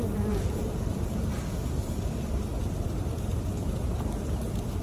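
Meat sizzling on a tabletop Korean barbecue grill over a steady rush of ventilation-hood noise, with faint background chatter.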